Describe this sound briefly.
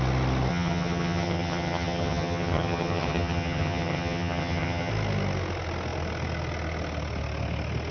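Diesel engine of a Mahindra 475 tractor pulling a fully loaded trailer.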